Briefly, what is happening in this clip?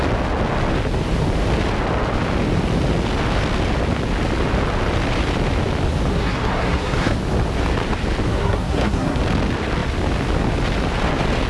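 Loud, steady rush of freefall air blasting over a skydiver's camera microphone.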